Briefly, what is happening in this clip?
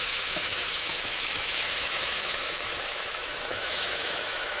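Marinated meat dropped into hot mustard oil in a karai, setting off a loud sizzle that starts suddenly and slowly dies down as the pan fills.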